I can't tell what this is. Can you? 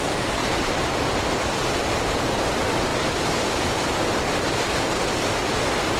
Soundscapes > Nature
Waterfall, large distance
The Loup of Fintry in Scotland from afar. ORTF recording with Line Audio CM4's.
nature, loup-of-fintry, waterfall, field-recording